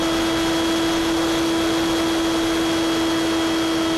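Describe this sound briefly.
Electric motor and propeller of an E-flite Stryker RC flying wing, recorded from a camera on the airframe: a steady high whine over a rushing hiss of air.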